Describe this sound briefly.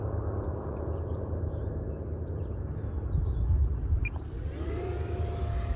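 Electric radio-controlled model airplane flying at a distance: a faint motor whine under wind rumble on the microphone.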